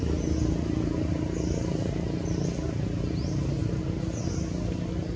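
Forest ambience: an even hiss and a steady low hum, with about six short, high chirps sweeping in pitch at roughly one-second intervals.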